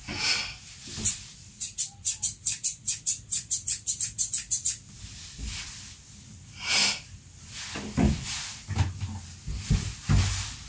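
Grooming scissors snipping in quick succession, about five cuts a second, for a few seconds. There are short hissing sounds before and after the snipping, and a few dull thumps near the end, the last one the loudest.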